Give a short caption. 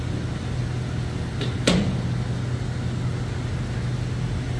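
Steady mechanical room hum, like air-conditioning or fans.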